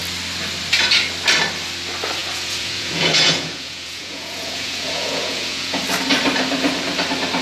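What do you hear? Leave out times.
Steel machine parts knocking and clinking as they are handled and fitted, over a steady hiss.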